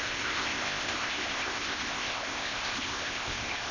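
Water splashing down a three-tiered fountain into its basin: a steady, even rush of falling water.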